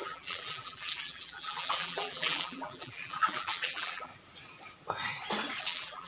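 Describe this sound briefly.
Steady, high-pitched insect drone that runs without a break.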